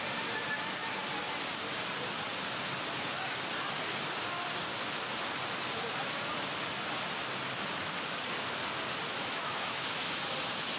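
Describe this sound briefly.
Fast-flowing muddy floodwater from heavy rain rushing and churning in a steady, unbroken roar.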